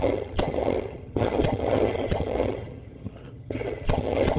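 Smith & Wesson 686 revolver firing six shots as three quick pairs, the two shots of each pair about half a second apart, each with a short echo.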